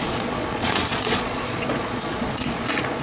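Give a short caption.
Scattered short clicks and taps from someone working a laptop while browsing web pages.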